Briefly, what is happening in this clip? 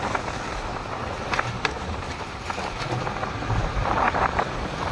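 Wind buffeting a phone's microphone while walking outdoors, a steady rumbling rush over street noise, with scattered short taps and clicks.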